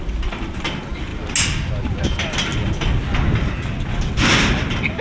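Indistinct voices murmuring over a low, steady outdoor rumble, with scattered light knocks and two short hissing rushes, the louder one just past the middle.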